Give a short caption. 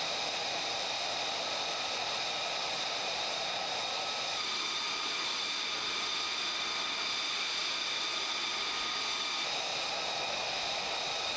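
F-35A Lightning II fighter running on the ground: a loud, steady jet whine made of several high tones over a rushing noise.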